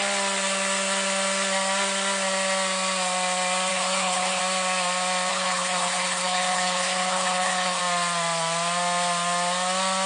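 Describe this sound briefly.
Gas chainsaw running at high speed as it cuts through a log.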